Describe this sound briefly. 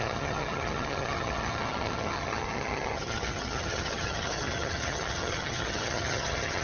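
Steady engine drone from naval exercise field footage.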